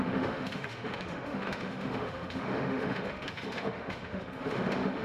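Refrigerator's through-the-door ice dispenser running, with a steady clatter of ice dropping out over the hum of its motor.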